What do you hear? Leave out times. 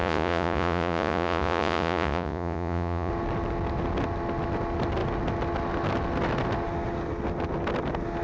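Outboard motor running steadily at speed, driving an inflatable boat across open water.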